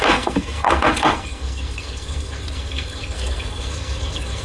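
A wet sponge wiping a glass-ceramic hob, with a few quick wiping strokes in the first second and a half.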